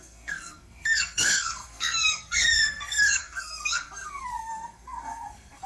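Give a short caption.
Papillon puppy, about eight weeks old, whining and yelping in high-pitched cries.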